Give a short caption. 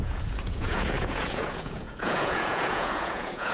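Skis scraping and hissing over chopped-up, crusty snow, swelling in surges with each turn, with a low rumble of wind buffeting the microphone.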